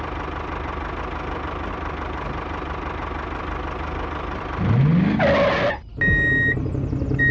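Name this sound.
tractor engine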